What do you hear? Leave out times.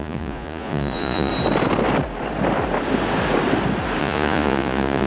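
Steady rushing noise from wind buffeting a handycam's built-in microphone on an open rooftop, mixed with the distant hum of city traffic. It dips briefly a few times.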